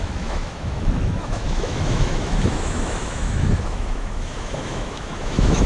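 Wind buffeting the microphone in uneven gusts, over small waves washing up onto a sand and gravel beach.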